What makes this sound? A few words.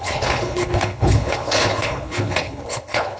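espresso maker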